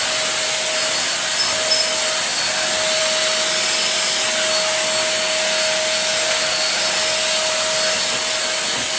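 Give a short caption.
Deerma DX115C stick vacuum cleaner running steadily at full suction, a steady whine over its motor noise, as its floor head is pushed back and forth over tile.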